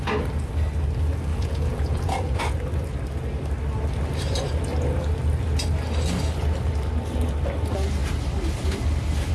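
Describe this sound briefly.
Food-stall kitchen noise: a steady low hum under scattered sharp clinks of metal utensils against steel pots.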